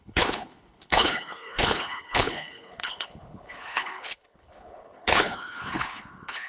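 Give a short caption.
A string of shotgun shots fired in quick succession at steel targets, each hit answered by the clang and ringing of the steel plates.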